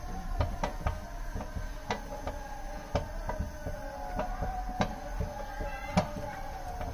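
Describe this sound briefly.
A wooden spoon stirring and beating thick dough in a steel pot, knocking irregularly against the pot, over a faint steady hum.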